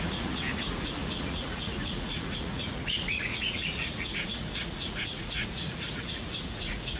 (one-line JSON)
{"title": "三和海濱公園, Taimali Township - in the Park", "date": "2014-09-05 08:45:00", "description": "Birdsong, Cicadas sound, Traffic Sound, Very hot weather\nZoom H2n MS+XY", "latitude": "22.67", "longitude": "121.04", "altitude": "15", "timezone": "Asia/Taipei"}